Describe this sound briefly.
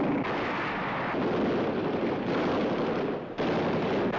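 Ship's deck guns firing in a heavy, continuous barrage, with shells bursting around a surfaced German U-boat at sea.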